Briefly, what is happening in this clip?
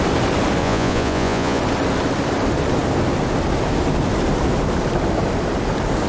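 Storm ambience.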